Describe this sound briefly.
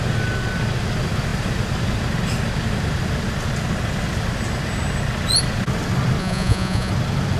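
Heavy trucks' diesel engines running amid road traffic.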